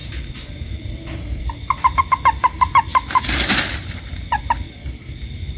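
A frog calling: a quick run of about a dozen short croaks, about seven a second, then a brief noisy burst and two more croaks a second later.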